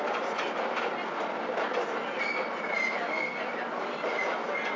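Diesel railcar heard from inside the car: steady running noise with the wheels clicking over rail joints, and from about halfway a high wheel squeal that comes and goes.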